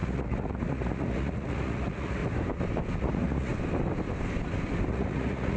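Wind buffeting the microphone, over the steady low noise of a small motor boat under way on open sea.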